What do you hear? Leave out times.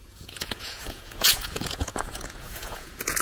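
Light crunches of footsteps on a gravel path fading to a near pause.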